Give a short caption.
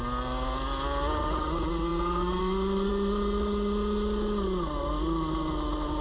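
Racing kart's small two-stroke engine heard from on board, running at high revs under racing load.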